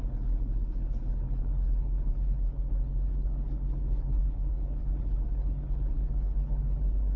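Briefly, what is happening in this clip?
Steady low rumble of engine and road noise inside a Toyota Fortuner's cabin as it drives along a highway.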